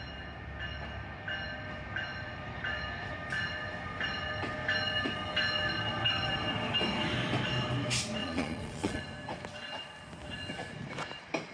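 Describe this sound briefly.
NJ Transit locomotive-hauled train passing a station platform.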